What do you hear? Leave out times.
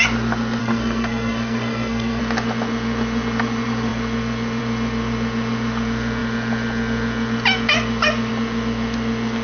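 Tabby domestic cat chattering at a robin seen through a window.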